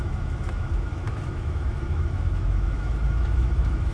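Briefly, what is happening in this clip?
Cabin noise of a 2016 MCI D4500CT motor coach under way, running on its Cummins Westport ISX12-G natural-gas engine: a continuous low rumble of engine and road that swells and eases, with a steady whine above it.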